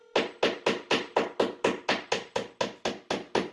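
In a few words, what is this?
clicking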